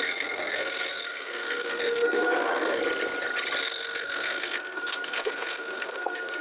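Abrasive paper rubbed by hand over a steel saw-blade ulu blank in wet sanding, a scratchy hiss that swells and fades with each stroke. It dies down about five seconds in, leaving a few light clicks.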